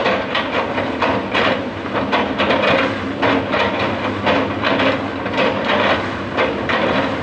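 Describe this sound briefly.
Hydraulic excavator engine running steadily under load while the machine chips felled oil palm trunks, with a dense, irregular run of knocks and cracks from the wood being chopped.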